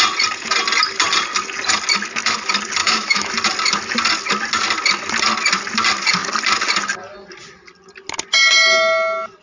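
Water gushing from a pipe into a plastic tub of cracked wheat and splashing for about eight seconds, then stopping. About eight seconds in comes a click and a short bell chime.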